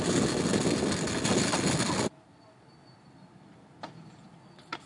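Loud rushing noise of kick scooters rolling on asphalt with wind on the microphone while riding. It cuts off suddenly about two seconds in, leaving quiet outdoor air with two sharp clacks about a second apart: a scooter hitting the court.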